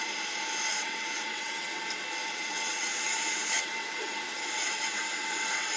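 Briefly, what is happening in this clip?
Wood lathe spinning a red cedar vase blank while a hand-held turning tool cuts along its surface: a continuous scraping hiss over a steady whine.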